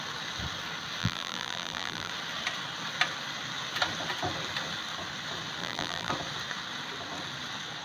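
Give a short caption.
Marinated pork barbecue skewers sizzling on a wire grill over charcoal as they are basted with their marinade. Short crackles and pops break in now and then.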